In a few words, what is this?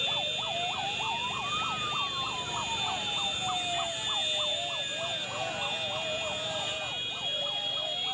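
siren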